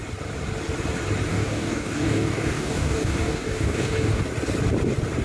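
An engine running steadily: a low rumble with a faint steady hum.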